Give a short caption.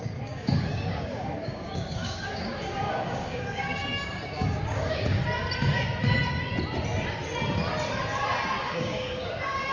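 A basketball bouncing on a hardwood gym floor during live play, with many voices of players and spectators calling and talking over one another, echoing in a large gym.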